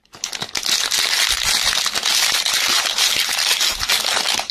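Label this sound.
candy wrapper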